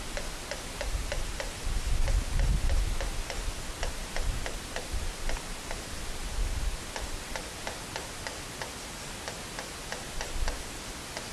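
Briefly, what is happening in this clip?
A plastic pen stylus tapping and clicking on a tablet screen while writing a row of numbers.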